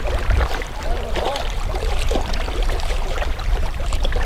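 Small wind-driven waves lapping and splashing against shoreline rocks, with wind rumbling on the microphone.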